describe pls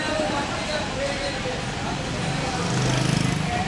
Soundscapes > Urban
Loud India (Arati) Uttaranchal India Rishikesh Gita Bhavan Ashram
Sound recorded in India where I explore the loudness produced by human activity, machines and environments in relation with society, religion and traditional culture.